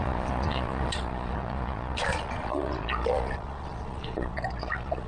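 Stand-up paddleboard paddle strokes in canal water: drips and small splashes off the blade, loudest a little over one and a half seconds in, over a low steady rumble.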